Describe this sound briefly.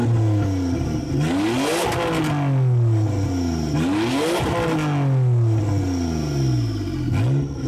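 Dodge Stealth R/T twin-turbo 3.0 L V6 through its cutout exhaust, heard from under the car: idling steadily.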